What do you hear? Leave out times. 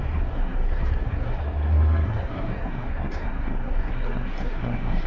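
Scania OmniLink single-deck bus heard from inside the passenger cabin on the move: diesel engine and road noise with a steady low rumble, and scattered rattles and clicks from the bodywork.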